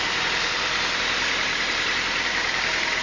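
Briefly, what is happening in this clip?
Large band sawmill running as its band blade cuts lengthwise through a big log: steady machine noise with a faint steady whine.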